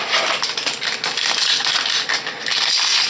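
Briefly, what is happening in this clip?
Foil trading-card pack wrapper crinkling and tearing as a Topps Chrome pack is opened.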